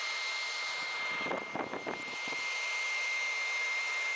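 Blower running steadily with a high whine, its air blast spinning a wooden whirligig propeller; the noise briefly dips and turns uneven about two seconds in.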